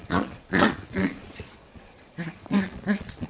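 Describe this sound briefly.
Pembroke Welsh corgi puppy growling in play while mouthing a hand.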